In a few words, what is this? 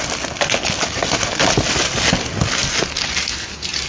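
plastic wrap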